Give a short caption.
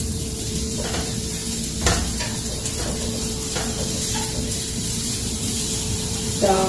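Sausage sizzling in a frying pan: a steady frying hiss, with a few light clicks.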